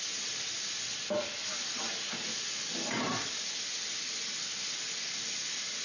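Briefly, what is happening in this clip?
Chicken and broccoli stir-fry with its broth mixture just added, sizzling steadily in a hot pan while being stirred.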